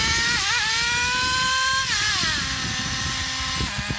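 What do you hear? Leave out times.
Traxxas Revo nitro RC truck's small glow-fuel engine running and revving, its high pitch rising and falling with the throttle.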